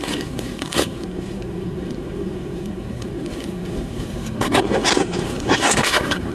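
Domestic cat purring low and steady, the purr fading after about five seconds; a few sharp knocks and scuffs close to the microphone come about five and six seconds in.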